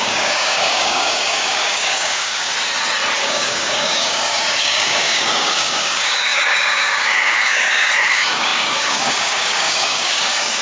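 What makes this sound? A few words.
air dryer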